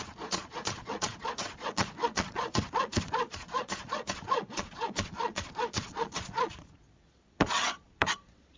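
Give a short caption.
Cleaver chopping scallions on a plastic cutting board. A few separate knocks come first.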